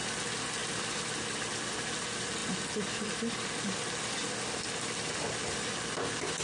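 Chickpea and egg masala sizzling and simmering in a nonstick frying pan, a steady hiss. A few sharp knocks come a little over five and a half seconds in.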